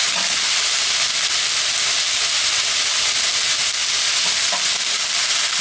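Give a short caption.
Shredded cabbage sizzling steadily in a non-stick frying pan as it is stir-fried with chopsticks, with occasional light clicks.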